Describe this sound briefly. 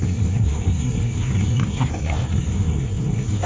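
Shallow water splashing and sloshing in irregular bursts as a person wades through a flooded paddy field and works a gill net into the water, over a steady low wind rumble on the microphone.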